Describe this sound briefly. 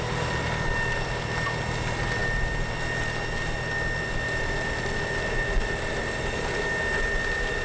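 Potato harvesting machinery and tractor engines running steadily, a low engine rumble with a held high whine over it.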